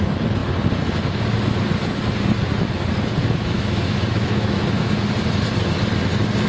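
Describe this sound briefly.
A BNSF intermodal freight train passes close by, led by three diesel locomotives whose engines run with a steady low drone.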